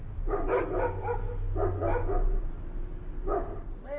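A dog barking repeatedly: two runs of several quick barks, then a single bark near the end, over a steady low hum.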